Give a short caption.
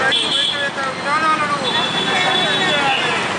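Voices talking continuously over street traffic noise, with a few short high tones cutting through now and then.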